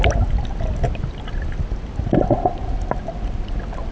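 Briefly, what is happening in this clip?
Water heard underwater through a camera: a low, muffled rumble with bubbly gurgling a few times and several sharp clicks.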